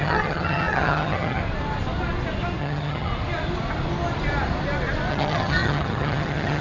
Ln., Sec., Bao’an St., Shulin Dist. - Walking in the traditional market
Walking through the traditional market, Traffic Sound
Binaural recordings, Sony PCM D50
New Taipei City, Taiwan, 20 June 2012, 10:30